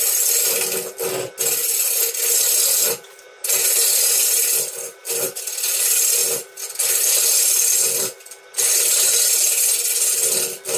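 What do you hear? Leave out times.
Carbide turning tool cutting into a spinning box elder blank on a wood lathe.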